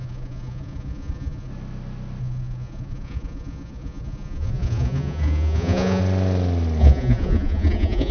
Auto motor arrancar/car start engine
Arranque de un auto Neón customizado
drive, motor, car, auto, engine, vehicle, start, automobile, arrancar